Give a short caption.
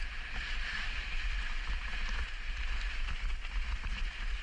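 Mountain bike descending a muddy dirt trail at speed: tyres rolling over the dirt, with frequent short knocks and rattles from the bike, under a heavy rumble of wind buffeting the microphone.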